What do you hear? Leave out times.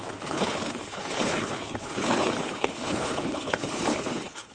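Bristle chain-cleaning brush scrubbing a kerosene-wet motorcycle roller chain, a wet scraping swish in repeated strokes with a few small clicks from the chain.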